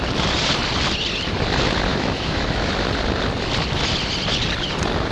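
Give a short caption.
Wind buffeting the microphone of a handlebar camera on a moving bicycle.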